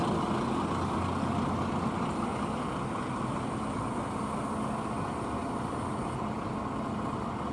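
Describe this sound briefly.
Articulated Volvo 7900A city bus driving slowly past, its engine running steadily.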